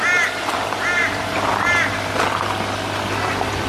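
A bird calling three times, short arched calls about a second apart, over a steady low hum.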